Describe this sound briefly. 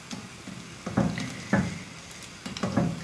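Kavum batter sizzling as it deep-fries in hot oil in a small pan.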